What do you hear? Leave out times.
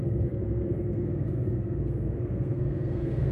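Truck engine running with road rumble, heard from inside the cab while driving.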